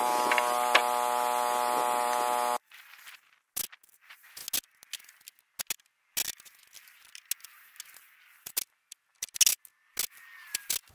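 A steady electrical hum that cuts off abruptly about two and a half seconds in, followed by scattered faint clicks and knocks with quiet between them.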